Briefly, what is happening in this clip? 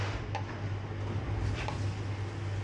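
A metal ladle stirring curry sauce in a steel pan and knocking against the pan and a metal bowl, about four short clinks. These sit over a steady low hum and hiss of kitchen noise.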